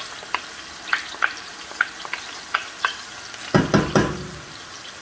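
Wooden spoon tapping and scraping diced peppers out of a container into a stainless skillet, over a light sizzle of onions and garlic sautéing in oil. A cluster of three louder knocks comes near the end as stirring begins.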